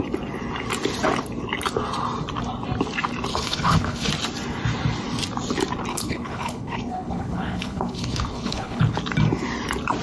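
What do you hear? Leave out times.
A person eating pesto fusilli face-first off a plate, without hands: faint, irregular chewing and mouth sounds with scattered small clicks.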